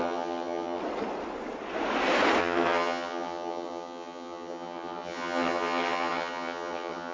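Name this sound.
ocean waves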